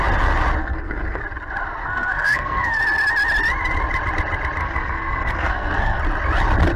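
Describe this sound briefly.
Traxxas Stampede 4x4 RC truck's electric motor and drivetrain whining as it drives through snow.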